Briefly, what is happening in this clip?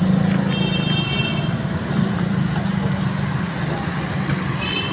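Steady street traffic rumble with vehicle horns.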